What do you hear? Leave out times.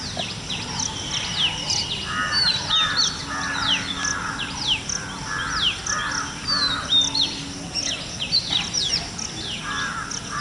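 Birds calling outdoors: many short high chirps and repeated pulsed calls in groups.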